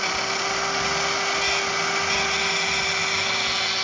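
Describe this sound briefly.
Porter-Cable router spindle on a CNC router.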